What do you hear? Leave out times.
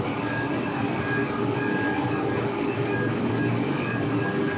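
Steady drone and whir of a running 2-metre, five-extruder cast stretch film line, with a few faint steady tones on top of the noise.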